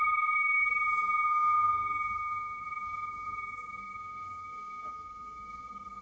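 A struck bell rings out with one clear high tone and a fainter higher overtone, slowly fading. Its lower and highest partials die away within the first two seconds. A faint tap comes about five seconds in.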